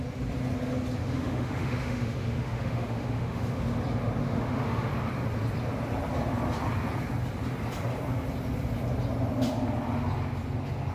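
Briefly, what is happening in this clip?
A motor running steadily with a low hum.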